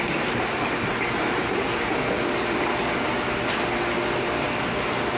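Steady mechanical hum of the aquarium room's running equipment, with a few faint clicks from a plastic bulkhead fitting being screwed in by hand.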